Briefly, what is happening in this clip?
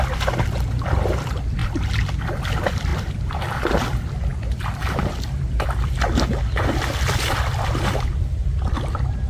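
Splashing footsteps of a person wading barefoot through a shallow, rocky stream, the water sloshing around her legs with each step.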